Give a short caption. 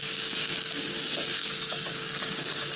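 Battered wiper (hybrid striped bass) pieces frying in a small pan of oil on a portable butane camp stove: a steady sizzle, with light clicks of metal tongs in the pan as the browned pieces are lifted out.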